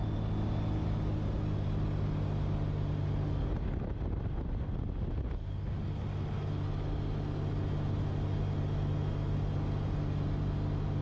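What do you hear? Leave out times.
Raj Hamsa X-Air Hanuman ultralight's engine and propeller droning steadily in cruise, heard from the open cockpit with wind rushing past.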